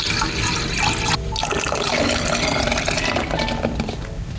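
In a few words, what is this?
water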